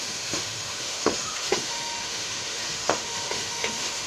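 Chicken pieces with onion, capsicum and tomato sizzling steadily in oil in a non-stick wok as a wooden spatula stirs them, with about five short scraping knocks of the spatula against the pan.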